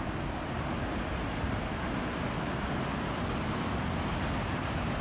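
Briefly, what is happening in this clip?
Steady roar of Niagara Falls.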